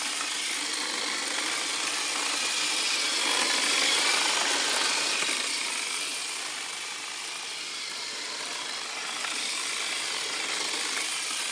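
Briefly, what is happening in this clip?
Radio-controlled 4x4 drift car running on asphalt: its small motor whines, rising and falling with the throttle, over the hiss of its tyres scrubbing as it slides.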